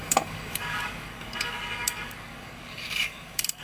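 Hand tools and parts being handled at a scooter's cylinder head cover as a socket wrench is set onto a cover bolt: a few sharp metal clicks, the last ones in a quick cluster near the end, with faint rubbing between them.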